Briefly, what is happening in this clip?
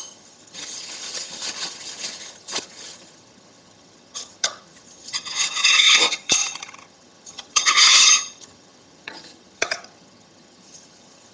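A metal tool scraping and clinking in a small plastic cup and against a metal tin as Solar Flux powder is added to thicken a paste.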